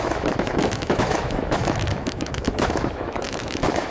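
Fireworks going off all around: rockets bursting, many bangs and crackles overlapping in quick succession with no pause.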